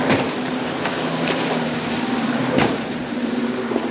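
Rigid inflatable boat running fast through rough chop: a steady engine drone under the hiss of spray, with the hull slapping down on the waves a few times, the sharpest slaps just after the start and a little before three seconds in.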